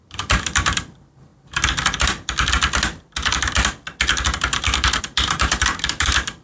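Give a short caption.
Typing on an Akko Neon 3061 60% mechanical keyboard with Gateron Orange tactile switches in a plastic case: runs of rapid key clicks and clacks broken by brief pauses.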